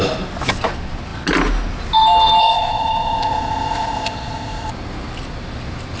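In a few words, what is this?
electrical connector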